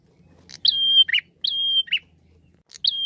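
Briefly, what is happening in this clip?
Caged prenjak calling: sharp, high notes in quick groups of two or three, each note dropping in pitch.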